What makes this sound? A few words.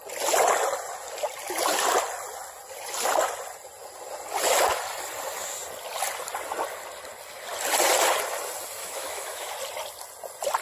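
waves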